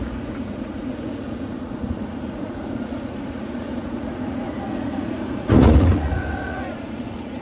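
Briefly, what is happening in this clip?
Loud bangs of hand-held bamboo tube fireworks (tezutsu hanabi): the blow-out bang (hane) that ends each tube's burn. Three sharp booms.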